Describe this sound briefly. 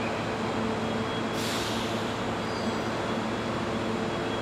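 Kintetsu 30000 series Vista EX limited-express train standing at an underground platform, its onboard equipment giving a steady hum with a couple of held tones over the station's echoing ambience.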